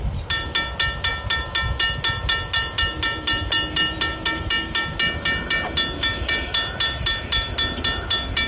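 Railroad grade-crossing bell starting to ring about half a second in, striking about four times a second, as the crossing activates for an approaching train. A steady low rumble runs underneath.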